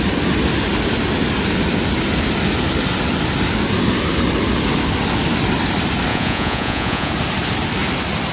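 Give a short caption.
Water pouring over a low stone-walled river weir and splashing into the shallow riverbed below: a steady rush of falling water.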